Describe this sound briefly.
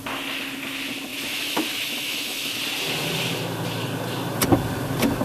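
A touchless LaserWash automatic car wash heard from inside the car: the high-pressure spray hisses against the body in waves, with scattered sharp knocks.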